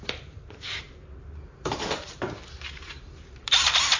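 Cordless drill trigger pulled near the end, its motor and bit spinning freely at a steady high whine before touching the plastic bumper. A few knocks and rustles of handling come before it.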